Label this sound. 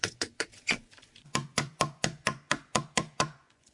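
wood rasp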